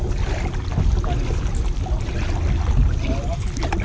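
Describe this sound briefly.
Kayak paddling on a river: double-bladed paddle strokes splashing and dripping, with scattered small knocks and water lapping at the plastic hull. Steady wind rumble on the microphone runs underneath.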